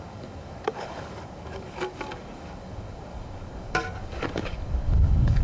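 A wooden spoon clicks and knocks against the hard-anodised aluminium pans of a Trangia Storm Cooker as grilled sausages are moved from the frying pan onto the perforated lid: a sharp knock about half a second in, lighter taps after it, and a few knocks with a short metallic ring about three and a half seconds in. Near the end there is a low buzz lasting about a second.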